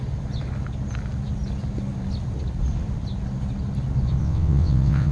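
Scattered light clicks and taps, a few a second, over a steady low hum.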